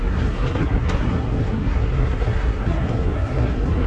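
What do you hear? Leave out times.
Wind rushing over the microphone and the rumble of a mountain bike rolling fast over a dirt trail, with a few sharp rattles from the bike over bumps.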